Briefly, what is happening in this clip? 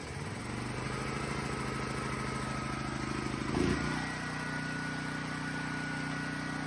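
DuroMax XP10000E generator's 18 hp, 439 cc single-cylinder engine started by its electric starter from the remote-start circuit.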